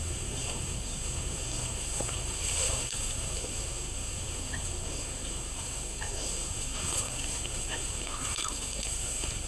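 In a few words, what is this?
waterfowl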